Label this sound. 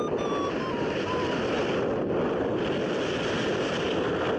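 wind noise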